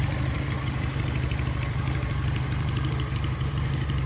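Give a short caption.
Hunter Motorcycles Outlaw 400 (Regal Raptor Spyder 350) cruiser engine idling steadily through its standard stock exhaust, a low, even idle with no revving.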